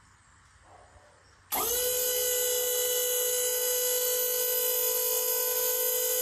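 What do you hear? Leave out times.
Electric hydraulic pump motor of a Lamar 7x14 dump trailer running with a steady whine as the dump bed is raised by wireless remote.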